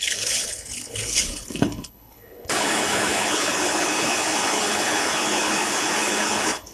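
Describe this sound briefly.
Water poured and splashing into a mixer-grinder jar over rice.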